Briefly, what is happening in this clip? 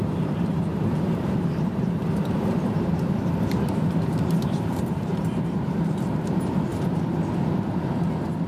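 Steady low drone inside the cabin of an Airbus A350-900 in flight, made of engine and airflow noise heard from an economy seat.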